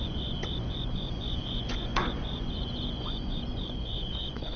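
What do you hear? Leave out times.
Crickets chirping steadily, an even pulsing trill.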